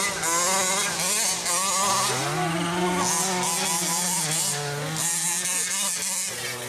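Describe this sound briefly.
Small two-stroke petrol engine of a 1/5-scale RC monster truck (a 29.5cc OBR engine with a tuned pipe) running and revving up and down unevenly as the truck drives, its pitch rising and falling throughout.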